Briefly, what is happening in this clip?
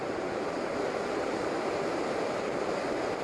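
Steady rushing wind noise from airflow over a camera riding on a low-flying RC delta-wing model.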